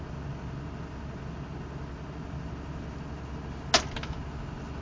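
Screening machine running with a steady low drone. About four seconds in comes one sharp clack, followed quickly by two or three smaller clicks.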